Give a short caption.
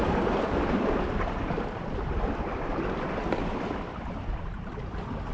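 Steady outdoor wash of wind and lake water lapping at the bank.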